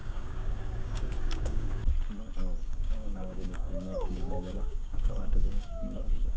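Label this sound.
speech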